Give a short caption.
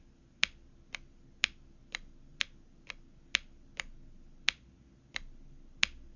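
A mechanical keyboard fitted with BBN Tactile switches, nylon top housing and polycarbonate bottom housing.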